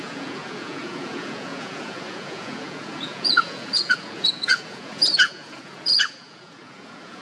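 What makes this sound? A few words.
monkey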